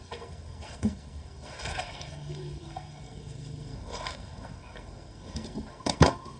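Drinking water pouring and glugging from a large plastic water-refill gallon into a plastic jug, with a sharp knock a little before the end.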